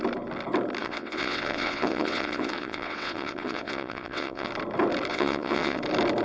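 4WD driving along a dirt track, heard from a camera on its roof rack: wind buffeting the microphone over the vehicle's running noise, with occasional short knocks.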